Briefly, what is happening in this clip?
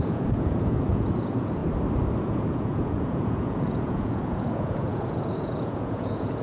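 Outdoor ambience.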